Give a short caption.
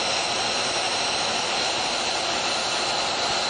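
F-35B Lightning II fighter's Pratt & Whitney F135 turbofan running at ground idle: a steady, loud jet whine with a high piercing tone over a rushing hiss.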